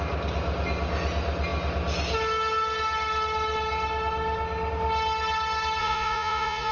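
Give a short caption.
EMD SD40 diesel locomotive approaching a grade crossing, its 16-cylinder two-stroke diesel running with a steady low throb.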